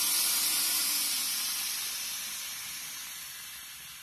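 Steady hiss of steam from the Black & Decker FSM1605 steam mop's jet, fading gradually as the steam dies away after the mop is switched off.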